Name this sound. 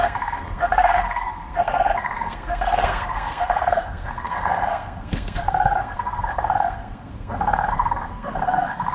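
bird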